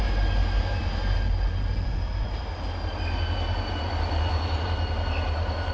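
Korail diesel locomotive running light and moving slowly away, with a steady low drone from its diesel engine. Several thin, high-pitched wheel squeals sound at once, held steady and sagging slightly in pitch.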